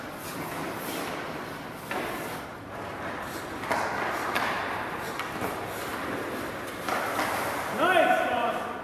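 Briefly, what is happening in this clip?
Ice skates scraping and carving on rink ice during a hockey goalie drill.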